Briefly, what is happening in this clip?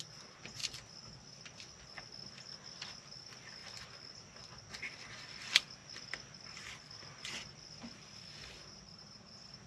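Crickets trilling steadily as one high, even tone, with scattered short crackles and squeaks from wet window tint film being handled and pressed onto the glass.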